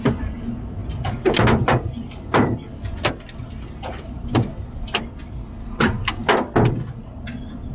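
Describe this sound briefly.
Scattered hailstones striking the vehicle's windshield and roof, heard from inside the cabin.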